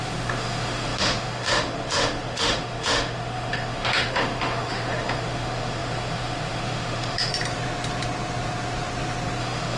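Hammer tapping a hard cast crank lever held in a machine vise, seating it down onto lead bars to level it: five sharp taps about two a second, then two lighter ones. A steady hum runs underneath.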